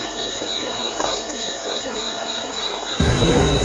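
A cricket chirping steadily: a faint, high-pitched pulse repeating several times a second over low hiss. Near the end it gives way suddenly to louder, low-pitched outdoor rumble.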